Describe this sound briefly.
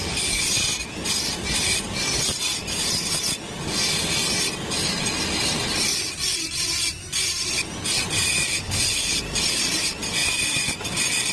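Handheld rotary tool with a small burr grinding out a broken steel bolt stuck in an aluminium engine case. It runs as a steady high whine with scraping, broken by many short dips as the bit is pressed on and lifted off.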